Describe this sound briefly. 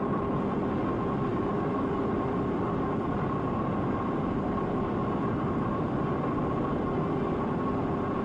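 A steady, loud mechanical din of heavy locomotive-shop machinery with a constant hum running through it, heard on an old film soundtrack.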